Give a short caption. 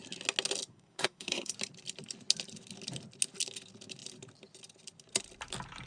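Irregular small clicks and taps of hard plastic parts being handled as an RC truck's axle is worked loose from its chassis and leaf-spring mounts.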